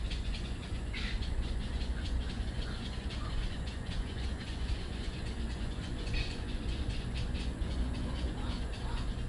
Daan Forest Park, Taipei city, Taiwan - Bird calls
Bird calls, Frogs chirping, in the park
Da’an District, Taipei City, Taiwan